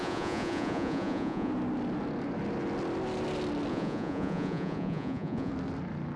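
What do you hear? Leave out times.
Engines of a pack of Super Stock race cars running around an oval track, several at once, their pitch rising and falling as the cars pass.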